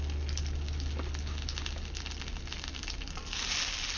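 Hamburger patties sizzling in hot oil in an iron frying pan over a charcoal shichirin, with small crackling pops throughout. About three and a half seconds in the sizzle jumps louder as another patty is set into the pan with tongs.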